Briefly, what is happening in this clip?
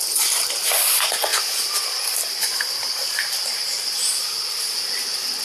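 Steady high-pitched insect drone of forest insects.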